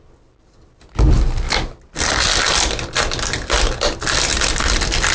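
Foil wrapper of a 2019 Bowman Draft jumbo trading-card pack being torn open and crinkled by hand, a dense crackling that starts about one and a half seconds in, after a couple of soft handling sounds.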